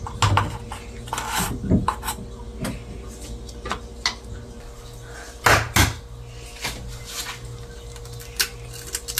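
Scattered light clicks and knocks of hands handling ingredients and utensils at a stainless-steel mixing bowl, with two sharp knocks close together about five and a half seconds in, over a faint steady hum.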